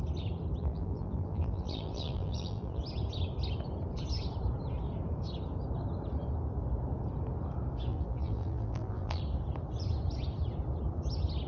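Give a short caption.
Small birds chirping in a quick, continuous run of short high calls over a steady low rumble.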